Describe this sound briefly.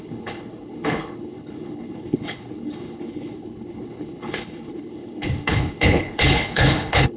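Hammer striking nylon wedges driven between a Toyota CT15B turbocharger's turbine housing and center bearing housing, which are stuck together with carbon buildup.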